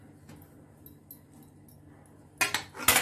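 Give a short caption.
Brass sev press (manual noodle press) being handled, its metal parts knocking and clinking.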